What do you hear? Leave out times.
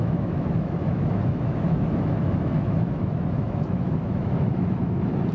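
Steady roar inside a Boeing 777's cabin in cruise, the drone of engines and rushing airflow, heaviest in the low end.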